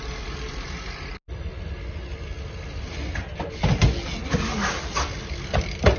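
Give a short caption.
BMX bike riding heard on the camera's own microphone: tyres rolling over pavement.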